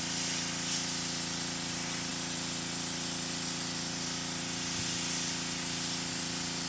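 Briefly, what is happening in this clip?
Pressure washer spraying water: a steady hiss over the constant hum of its pump.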